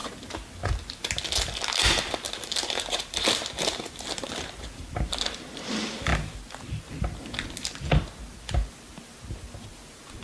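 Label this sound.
foil wrapper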